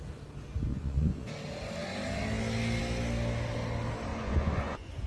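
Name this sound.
vehicle engine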